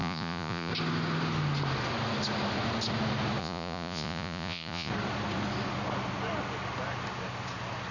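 Tennis rally on a hard court: a string of sharp pops from the ball being struck by rackets and bouncing, mostly in the first half, with a shoe scuff around the middle. Under it runs a steady low engine-like hum whose pitch shifts up about a second in.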